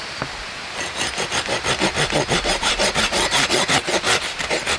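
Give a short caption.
Hand saw cutting through a thin wooden branch in steady back-and-forth strokes, in two long runs with a short pause between.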